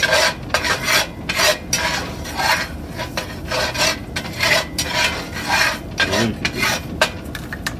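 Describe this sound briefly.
Metal fork scraping and stirring a flour-and-oil roux across the bottom of a cast iron skillet as it browns, in quick repeated strokes.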